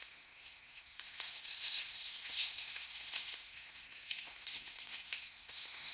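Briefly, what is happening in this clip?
Mustard seeds and chopped onion sizzling in hot coconut oil in a wok, a steady hiss with scattered crackles.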